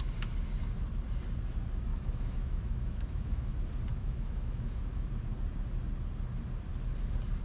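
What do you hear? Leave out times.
A small hand ratchet giving a few scattered clicks as the vacuum pump's bolts are snugged down into the cylinder head's cam cradle, over a steady low hum.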